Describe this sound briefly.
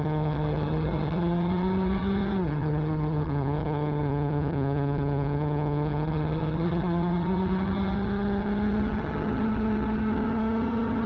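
Onboard sound of a racing kart's engine under hard acceleration.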